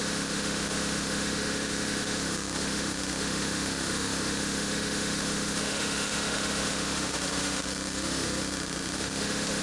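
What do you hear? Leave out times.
Small gas engine of a hydraulic log splitter running steadily, its pitch sagging briefly several times as the ram is worked under load.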